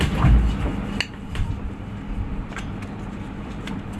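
Wooden rolling pin rolling out wheat flour dough on a chapati board: a low rolling rub with a few sharp clicks and knocks, the loudest near the end.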